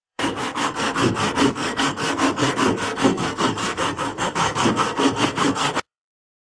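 Handsaw cutting through a piece of wood with quick, even back-and-forth strokes, about five a second. It starts abruptly about half a second in and stops abruptly about a second before the end.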